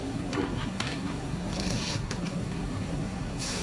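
Room tone: a steady low electrical or ventilation hum, with a few faint clicks and two short hissy rustles, one about halfway through and one near the end.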